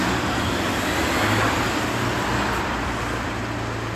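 Road traffic: a car driving past on the street, its tyre and engine noise loudest at the start and slowly fading away.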